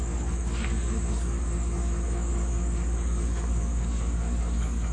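Hot tub pump running with a steady low hum, under a steady high-pitched hiss.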